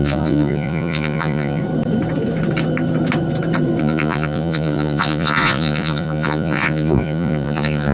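Gas stove burner running under a tin can of melting hot-glue sticks, with many irregular small crackles and clicks over a steady low hum.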